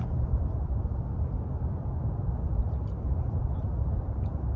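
Steady low rumble of outdoor background noise, with a single sharp click just after the start.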